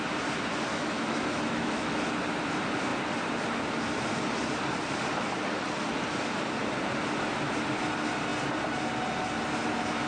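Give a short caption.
Sawmill drop saw trimmer running, its 28-inch saws driven hydraulically by a line shaft, with chain conveyors carrying boards: a steady mechanical whir with a few steady tones.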